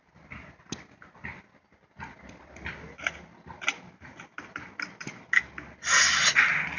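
Sucking hard through a plastic straw on a frozen Slurpee: a string of short, faint pulls that come more and more often, then a longer, louder hissing suck near the end.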